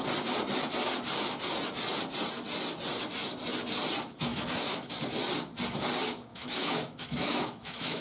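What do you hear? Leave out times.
Hand block-sanding of hardened body filler with coarse 40-grit paper on a sanding board.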